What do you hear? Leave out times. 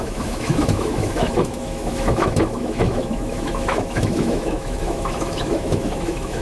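Small boat's outboard motor running steadily at idle with an even hum, over the slap of water on the hull and scattered knocks on the boat.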